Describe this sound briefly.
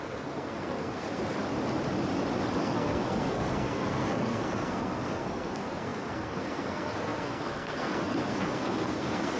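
Wind buffeting the microphone over open water.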